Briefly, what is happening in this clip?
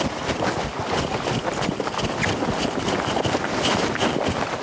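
Hoofbeats of two horses running on a sandy arena floor, a fast, uneven run of dull thuds.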